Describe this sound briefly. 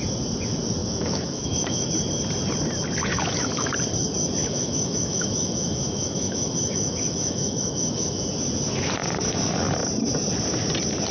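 A steady chorus of insects.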